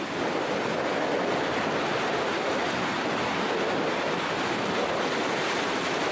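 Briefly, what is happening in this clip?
Small sea waves breaking and washing up a sandy beach.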